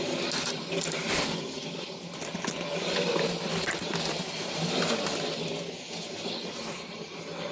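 Paper sticker sheets and photocards being handled and set down on a table: rustling with a few sharp taps and clicks, the loudest about four seconds in.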